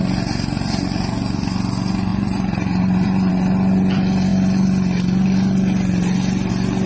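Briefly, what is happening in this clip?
Four-stroke petrol engine of a tracked remote-control robotic lawn mower running steadily as the mower crawls across grass.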